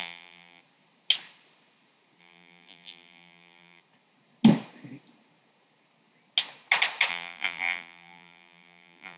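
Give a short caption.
Computer mouse and keyboard clicks.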